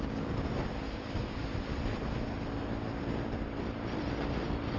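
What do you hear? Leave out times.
2015 Honda Grom's 125 cc single-cylinder engine with a Pro Circuit exhaust running at a steady cruise. Wind rushes loudly over the camera's microphone and covers much of the engine note.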